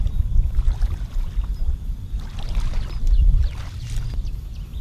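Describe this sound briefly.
Water sloshing and trickling around a wading angler.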